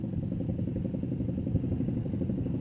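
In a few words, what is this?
motorcycle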